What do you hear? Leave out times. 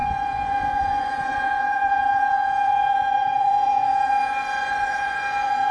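Federal Signal 2001-130 rotating electromechanical outdoor warning siren sounding a steady single-tone alert.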